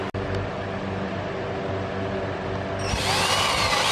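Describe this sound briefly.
Electric drill boring through plywood in several bursts, its whine wavering under load.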